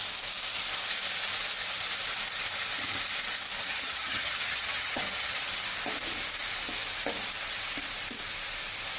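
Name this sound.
frying food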